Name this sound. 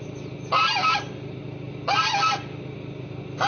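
goose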